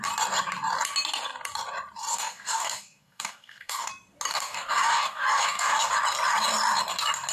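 Metal spoon stirring a shampoo-and-water mix in a glass bowl, scraping and clinking against the glass. It stops briefly about three seconds in, then resumes with denser, steadier scraping.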